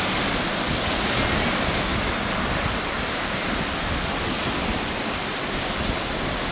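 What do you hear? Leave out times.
Rough, wind-driven surf breaking and washing over rocks and sand, with wind buffeting the microphone as a steady low rumble.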